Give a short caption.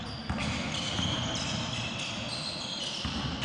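Basketball being dribbled on a hardwood court floor, a few sharp bounces, with high-pitched sneaker squeaks.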